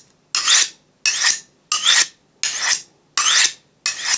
Sound effects > Objects / House appliances
Sharpening a knife with a musat 4
Sharpening a knife with a musat. Recorded in a real kitchen on Tascam Portacapture X8. Please write in the comments where you plan to use this sound. I think this sample deserves five stars in the rating ;-)
restaurant, sharp, sharpening, kitchen, cutting, cooking, ceramics, food, knife, steel, tool, blade, campus, metal, edge, clinking, cut, cook